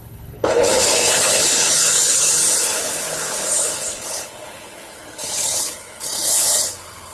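Stick (shielded metal arc) welder arc crackling and hissing as it welds a joint in square steel tubing, one run of about three seconds that fades out. Two short bursts follow near the end as the arc is struck again at another joint.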